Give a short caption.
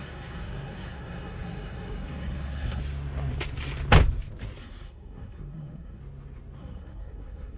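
Jeep Wrangler engine idling steadily.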